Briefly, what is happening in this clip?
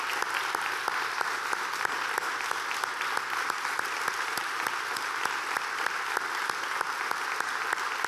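A large congregation applauding.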